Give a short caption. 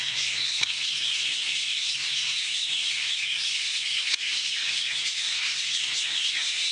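A dense, steady chorus of many birds chirping and calling at once, a whole flock sounding together in the trees at dusk.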